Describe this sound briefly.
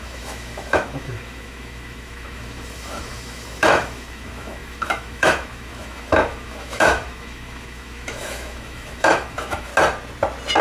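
A spoon scraping and tapping against a pot as leftover cooked rice is scooped out into a bowl: irregular sharp clicks and knocks, several of them loud.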